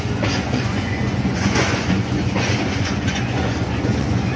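Passenger coaches of a departing express train rolling past, wheels clacking over the rail joints about once a second over a steady rumble.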